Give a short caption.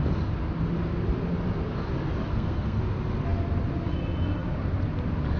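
Steady city street ambience: a continuous low rumble of traffic, with a few faint short tones over it.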